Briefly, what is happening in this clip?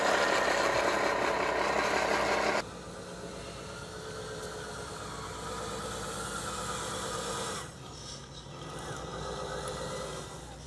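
1/10-scale RC model trucks driving on dirt, a steady mechanical running sound with several pitched lines.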